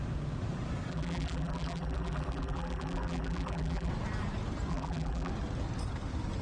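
Steady street noise with a low rumble, then a motor scooter's engine growing louder as it comes close near the end.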